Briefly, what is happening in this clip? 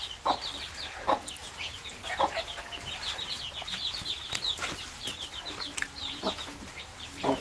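Mother hen clucking low and repeatedly to her brood while her chicks peep continuously in high, short cheeps, with scattered soft clicks.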